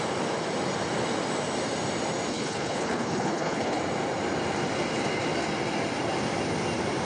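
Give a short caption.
Freight train of enclosed double-deck car-carrier wagons rolling past close by, its wheels running loudly and steadily on the rails.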